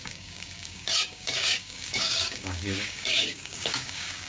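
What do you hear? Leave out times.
Spatula scraping and tossing food in a wok over a steady sizzle as chopped aromatics and rice stir-fry; irregular scrapes and clinks of the spatula against the wok are the loudest sounds.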